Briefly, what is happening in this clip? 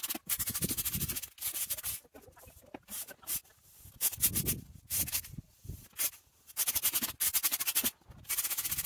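Stiff polyethylene push broom sweeping sand over concrete block paving, brushing it into the joints between the blocks after pressure washing.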